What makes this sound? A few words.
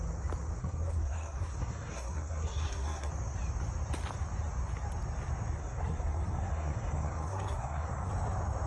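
insects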